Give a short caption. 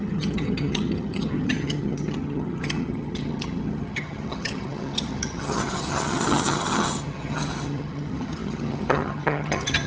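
Eating sounds.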